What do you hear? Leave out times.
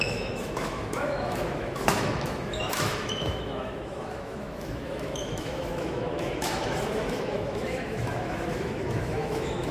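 Badminton play on a gym floor.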